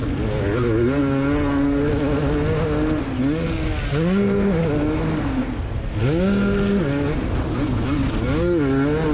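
KTM 250 SX two-stroke single-cylinder motocross engine under hard riding, its pitch climbing steeply and dropping off again several times as the throttle is opened and rolled off.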